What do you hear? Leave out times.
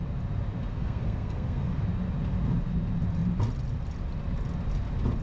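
Steady low rumble inside the flight deck of a Boeing 737-800 on the ground, with a few faint knocks scattered through it.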